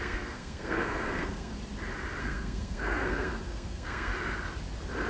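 A person breathing hard and fast close to the microphone, a rushing breath about once a second: winded from climbing at over 13,000 feet.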